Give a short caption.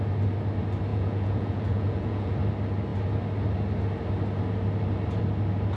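A silicone spatula stirring and scraping thick cake batter in a glass mixing bowl, with scattered clicks and taps against the glass.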